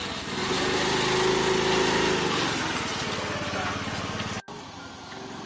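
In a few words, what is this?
scooter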